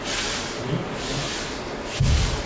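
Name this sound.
cloth rustle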